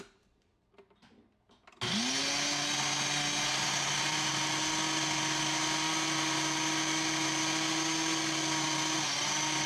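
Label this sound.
blender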